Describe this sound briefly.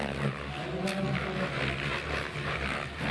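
Several electric radio-controlled helicopters flying aerobatics together: the whoosh of their rotor blades over the whine of the brushless motors, rising and falling in pitch as they manoeuvre.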